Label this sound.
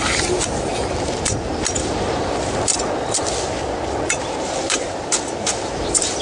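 hoe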